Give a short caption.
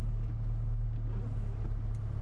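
Car engine and road noise from inside the cabin while driving on a wet road, a loud steady low drone.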